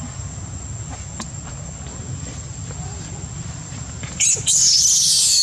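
A baby macaque screams: loud, harsh, high-pitched bursts lasting about a second and a half, starting past the middle. A steady low hum runs underneath.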